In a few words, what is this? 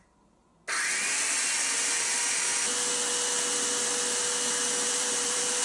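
electric drill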